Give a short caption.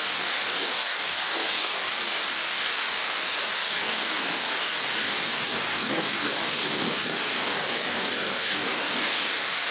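Steady rain falling during a summer night thunderstorm.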